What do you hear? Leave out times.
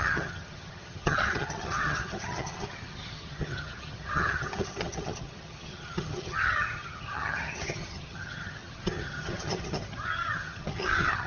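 Crows cawing repeatedly in short harsh calls, several in quick runs. Under them, faint clicks and scraping from a wire whisk beating batter in a ceramic bowl.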